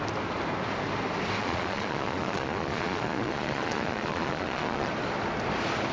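Steady rushing and churning of river water stirred up by a small sightseeing boat's wake, with a few faint ticks.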